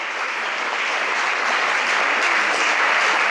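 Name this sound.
applause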